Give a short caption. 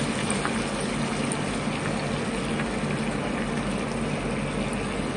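Coconut milk poured in a steady stream into a hot frying pan of seared chicken breasts, sizzling as it hits the pan. The hiss slowly gets quieter.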